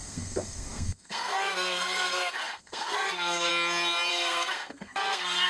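Makita electric hand planer shaving a Keyaki (Japanese zelkova) board in three passes with short breaks between them. Its motor whines, and the pitch dips as each pass bites into the wood. A low rumbling noise comes before the first pass, in the opening second and a half.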